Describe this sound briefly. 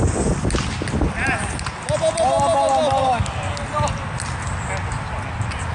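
Outdoor grass volleyball rally: a few sharp slaps of hands on the ball.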